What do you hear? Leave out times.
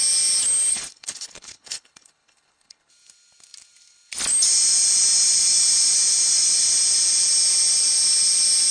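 Metal lathe taking a turning pass on a 4140 steel bar with an insert tool: a steady hiss of the cut with a high, steady whine.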